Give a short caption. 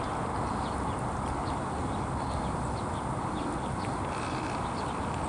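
Cat chewing food: faint, irregular small clicks and crunches over a steady outdoor background hiss.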